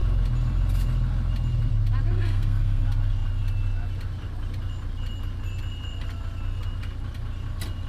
Amphoe Phunphin, Chang Wat Surat Thani, Thailand - Bus in Surathani - dick und rot und uralt
A bus from the train station to the center of Surathani. The vehicle is amazing, around 50 years old, very slow, a beautiful sound, picking up people wherever someone shows up.
5 August 2017